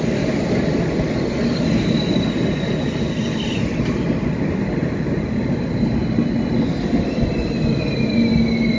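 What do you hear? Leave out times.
A nordbahn electric multiple unit running past along the platform: a steady rumble of wheels on rail.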